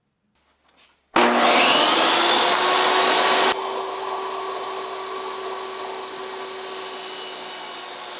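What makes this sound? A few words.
table saw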